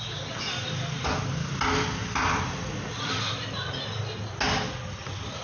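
About five sharp metal knocks and clanks from a steel door swinging and shutting under a newly fitted overhead hydraulic door closer, which is being tested for its closing speed. A steady low rumble runs underneath.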